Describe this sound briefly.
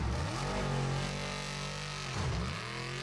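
Formula Offroad buggy engine revving hard on a steep dirt hill climb.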